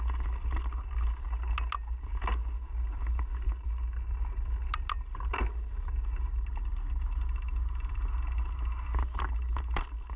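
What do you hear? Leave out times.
Steady wind rumble on the microphone of a camera riding along on a mountain bike over a dirt and gravel track, with tyre noise and a few sharp knocks and rattles from bumps.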